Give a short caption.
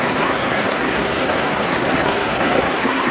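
A stream flowing steadily: a constant, even rush of running water.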